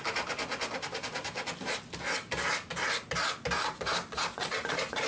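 Sandpaper rubbed by hand over a carved wooden scroll, scratchy back-and-forth sanding strokes. The strokes are quick and short at first, then slower and longer from about one and a half seconds in.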